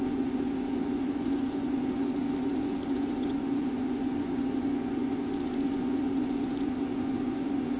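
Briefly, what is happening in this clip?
Small electric cooling fan running steadily.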